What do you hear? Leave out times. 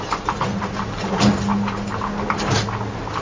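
Water-powered corn mill's gearing running.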